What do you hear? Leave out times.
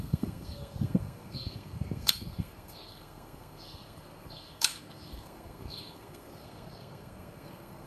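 Maple kendama's wooden ball clacking sharply onto the cups and spike during tricks.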